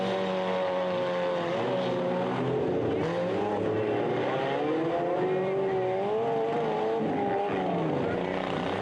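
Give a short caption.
Several front-wheel-drive stock cars' engines racing on a dirt track, their pitch rising and falling again and again as they accelerate out of and lift into the turns, often more than one engine at a time.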